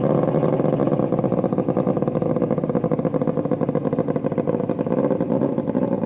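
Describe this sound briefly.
Long-tail boat engines running flat out on the river. One boat's engine dies away as it moves off.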